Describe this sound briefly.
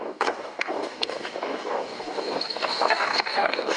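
Hurried footsteps crunching over gravel and shoreline stones, a quick irregular run of crunches.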